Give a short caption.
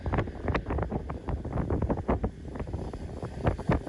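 Strong gusting wind buffeting the phone's microphone: a low, rumbling roar broken by rapid thumps as gusts hit it.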